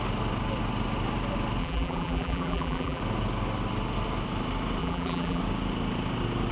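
A small engine running steadily at constant speed, from machinery working the concrete pour. About three-quarters of the way through there is a brief, sharp hiss.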